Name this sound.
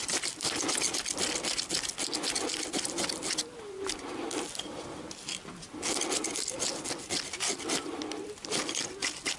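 fish scaling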